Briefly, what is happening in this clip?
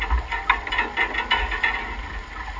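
Wind buffeting the microphone over water rushing and splashing along the hull of an S2 9.1 sailboat under sail.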